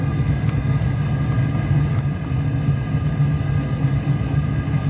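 Amal gas burner firing into a homemade forge built from an old gas bottle, a steady low rushing sound with no change in level.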